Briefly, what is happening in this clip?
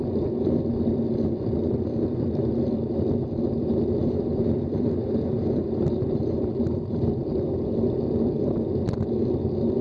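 Steady low rumble of wind and road noise on a bicycle-mounted action camera's microphone while riding.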